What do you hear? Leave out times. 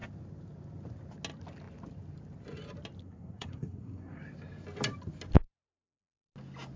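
A catfish being handled in a boat while it is netted and unhooked: a series of sharp knocks and clunks on the hull and net.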